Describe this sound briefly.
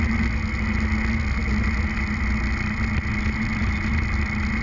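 Remote-control truck's motor and drivetrain running, heard from on board.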